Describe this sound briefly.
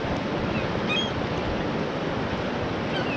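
Steady rush of a fast-flowing river.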